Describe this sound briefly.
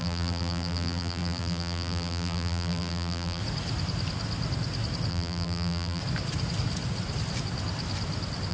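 Steady high-pitched insect drone, pulsing rapidly without a break, over a continuous low rumble.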